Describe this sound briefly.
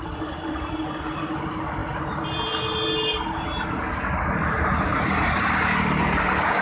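Road traffic on a highway: vehicles passing one after another.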